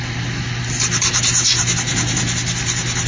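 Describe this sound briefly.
Colored pencil scratching on paper in rapid back-and-forth shading strokes.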